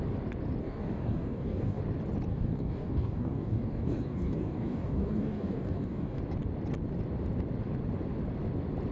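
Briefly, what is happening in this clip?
Truck driving on the highway: a steady low drone of engine and road noise with a faint even hum from the engine.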